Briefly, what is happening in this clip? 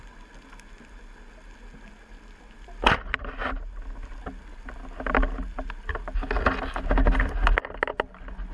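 Underwater sound through a camera housing: a scuba diver's regulator breathing.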